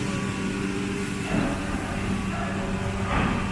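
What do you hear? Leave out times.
Factory floor noise: a steady machine hum made of several low tones under a hiss of moving air, from the machinery and large fans of a guitar factory's metal shop.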